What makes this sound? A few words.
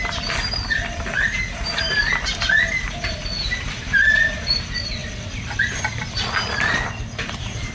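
birds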